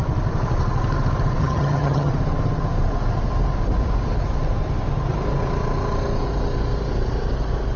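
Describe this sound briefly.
Yamaha MT-15's single-cylinder engine running steadily at low revs.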